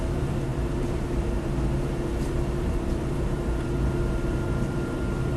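Steady low background hum with a few fixed tones in it, like room machinery or ventilation. There is a faint click near the start, and a thin, higher steady tone joins about three and a half seconds in.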